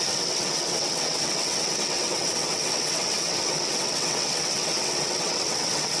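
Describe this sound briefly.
Horizontal band sawmill running and ripping a log. The steady blade and motor noise carries a constant high whine and does not change.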